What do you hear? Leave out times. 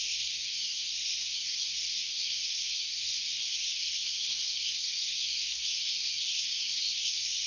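Large brown cicada (abura-zemi) singing: a steady, high-pitched, hiss-like buzz that carries on without pause or pulsing.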